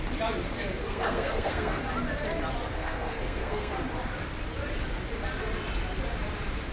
NTU Hospital Station, Taipei City - At the metro stations
At the metro stations., People waiting and traveling walking, (Sound and Taiwan -Taiwan SoundMap project/SoundMap20121129-10), Binaural recordings, Sony PCM D50 + Soundman OKM II
29 November 2012, 13:04